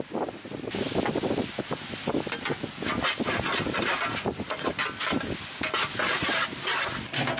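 Onion-tomato masala with freshly added spice powders sizzling in a wide kadai while a ladle stirs and scrapes it in quick, irregular strokes. The stirring cuts off near the end.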